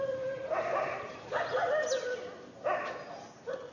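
Baby long-tailed macaque crying: a string of short, whining calls, five in a row, the first still sounding as the others start.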